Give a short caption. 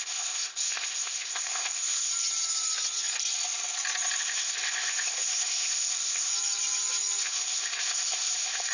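An iron parallel bar scraping back and forth over a metal surface plate with abrasive, lapping the plate flat; a gritty rasping rub.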